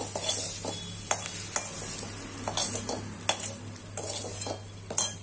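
Metal spoon scraping and knocking against a kadhai as half-cooked vegetables are scooped out of it. Sharp clicks come roughly once a second over a light sizzle that dies away.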